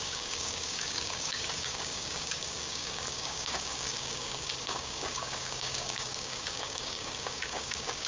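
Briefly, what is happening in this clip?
Asparagus and melted cheese sizzling on a hot grill pan in a steady hiss, with many sharp crackles and clicks. Close-up chewing and crunching of asparagus runs alongside.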